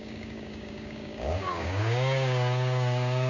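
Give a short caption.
Two-stroke gas chainsaw cutting through stacked sawmill slabs, its engine pitch wavering under load.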